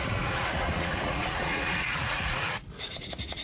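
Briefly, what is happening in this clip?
Wet-and-dry vacuum cleaner running, its hose nozzle sucking dust out of a drilled hole in a concrete footing.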